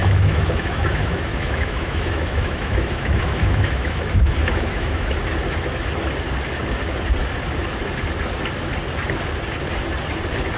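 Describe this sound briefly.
Thunderstorm.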